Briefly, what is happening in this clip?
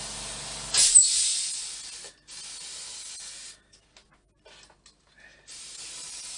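Gravity-feed spray gun spraying paint in on-off bursts of air hiss.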